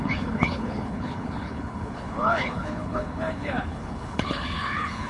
Gladstone Park, London, UK - Gladstone Park - Tennis Courts